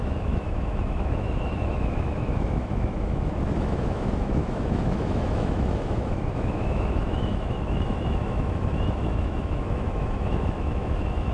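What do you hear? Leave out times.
Motorcycle under way at road speed: heavy wind rush over the camera microphone, with the Yamaha Tracer 9 GT's three-cylinder engine running steadily underneath. A high wavering whine fades in and out several times.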